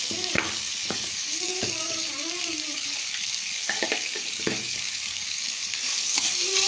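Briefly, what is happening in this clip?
Onion, tomato and freshly added chilli and coriander powder sizzling in hot oil in a steel pan as a steel spoon stirs them.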